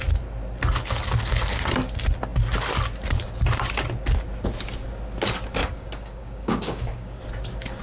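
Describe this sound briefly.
A cardboard trading-card hobby box being opened and its foil-wrapped card packs handled: irregular taps, clicks and rustles of cardboard and wrappers.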